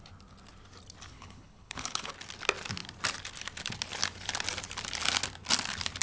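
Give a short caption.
Crisp chocolate ice-cream cone being bitten and chewed with scattered crunches.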